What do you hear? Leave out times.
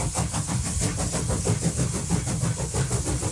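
Train running on the rails: a steady rumble and hiss with a fast, uneven rattle.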